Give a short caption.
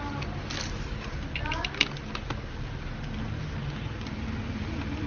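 Plastic toy bricks clicking and clattering as they are handled and pressed together, with scattered sharp clicks, and voices in the background.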